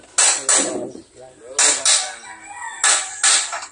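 Hammer blows on metal, mostly in pairs about a third of a second apart, each ringing briefly.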